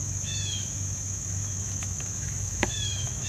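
Steady high-pitched chorus of crickets, over a low hum, with a few short chirps and some faint clicks, the clearest about two and a half seconds in.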